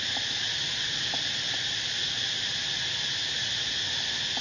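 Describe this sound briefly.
Steady high insect chorus, a continuous drone.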